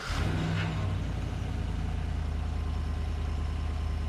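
A 2016 Chevy Silverado's engine catching right after cranking, briefly running faster for about a second, then settling into a steady idle.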